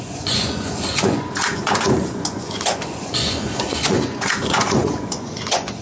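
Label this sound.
pleating machine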